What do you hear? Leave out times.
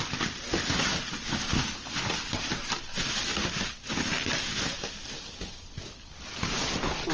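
Paper crinkling and rustling as it is handled, with scattered light clicks and knocks.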